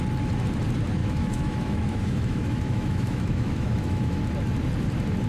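Cabin noise inside a Boeing 787-8 airliner: a steady, loud low rumble of engines and airflow with a faint steady whine above it.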